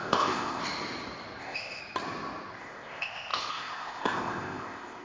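Badminton rackets hitting a shuttlecock back and forth in a doubles rally. Five sharp smacks come about every one to two seconds, each ringing on briefly in the large hall.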